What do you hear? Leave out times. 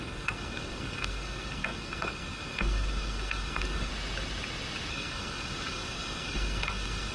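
Light rain falling on a bird bath and the camera.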